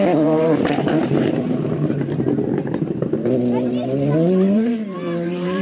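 Volkswagen Polo GTI R5 rally car's turbocharged four-cylinder engine at racing speed. The revs drop about half a second in, then climb steadily for over a second before a short dip near the end.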